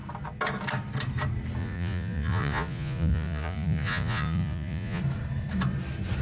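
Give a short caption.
A 17 mm wrench clicking and clinking against an oil-pan drain plug as it is fitted and worked to break the plug loose, in irregular small clicks over a faint low steady hum.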